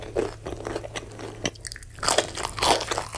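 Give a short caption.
Close-miked eating of fried fast food: repeated crunchy bites and chewing of crisp fried chicken and fries, with a low steady hum underneath.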